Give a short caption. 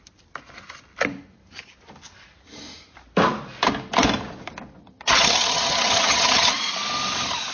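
Electric power tool driving a socket to loosen the fasteners holding the fan and flywheel of a Briggs & Stratton V-twin. It runs in three bursts, each ending with the motor's whine falling as it winds down, with light clicks and knocks of the socket and parts in between.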